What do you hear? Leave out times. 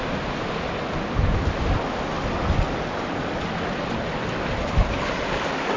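Sea surf washing over a rocky shore.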